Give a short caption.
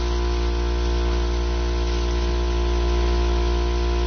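Air compressor running with a steady, pitched drone.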